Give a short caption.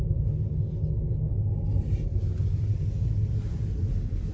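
Steady low rumble inside a moving gondola cabin as it travels up the cable.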